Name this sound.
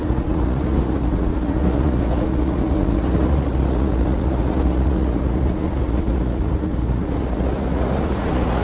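motorcycle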